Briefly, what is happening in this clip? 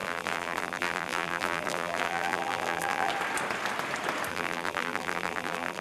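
Audience and choir applauding: steady, dense clapping.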